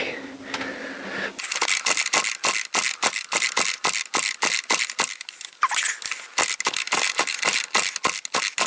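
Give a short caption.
Oregon petrol chainsaw being pull-started over and over.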